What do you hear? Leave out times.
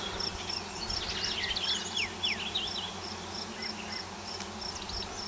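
Honeybee colony humming steadily from an open hive as its frames are worked, audible but not loud, the hum of a colony that is not stirred up to defend its hive. A faint regular high chirping runs over it, with scattered higher chirps and a few low thumps.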